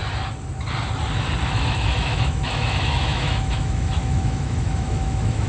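Steady low rumble of a distant diesel train approaching the station. A steady high hiss runs over it and drops out briefly twice.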